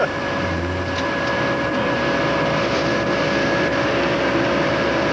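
Snowcat engine running steadily, heard from inside the cab, with a steady whine over the drone.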